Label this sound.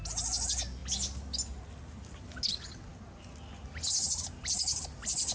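baby monkey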